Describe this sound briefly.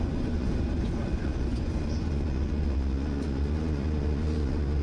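Inside a Volvo B7TL double-decker bus on the move: the six-cylinder diesel runs with a steady low rumble under a constant high whine from the engine cooling fan, the vacuum-cleaner-like "hoover" sound.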